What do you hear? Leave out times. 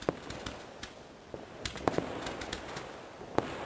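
Fireworks: rockets going up amid many scattered bangs and firecracker pops.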